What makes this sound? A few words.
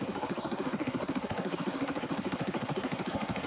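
motorcycle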